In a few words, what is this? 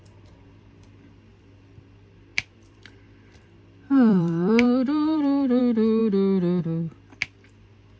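voice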